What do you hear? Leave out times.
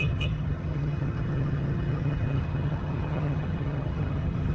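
Motorcycle engine running steadily while riding along a street, with heavy wind rumble on the bike-mounted camera's microphone.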